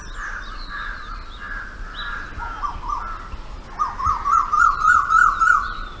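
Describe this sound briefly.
Several birds calling and chirping.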